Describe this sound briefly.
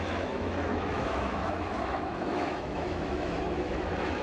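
Airbus A320-family jet airliner landing and rolling out on the runway, its jet engines loud and steady.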